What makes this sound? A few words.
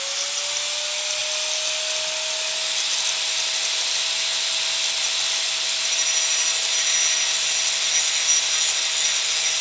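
angle grinder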